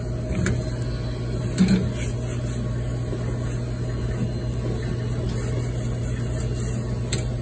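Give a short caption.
A steady low machine hum, with a few scattered short knocks as stainless steel kitchen surfaces are wiped down with a cloth.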